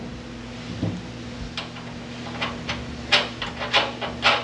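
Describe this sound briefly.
Metal clatter as a fuel-tank strap is worked into place.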